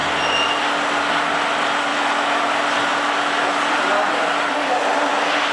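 Yadong SYS-901 automatic tunnel car wash machine running: a steady, even hiss with a constant low hum underneath.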